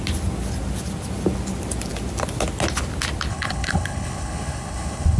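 A quick run of small sharp plastic clicks and taps, the loudest about two and a half seconds in, from small plastic lip gloss compacts being handled and snapped open.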